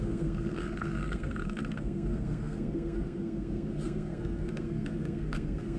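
Indoor room tone: a steady low hum with a faint light patter about half a second in and a few soft clicks later on.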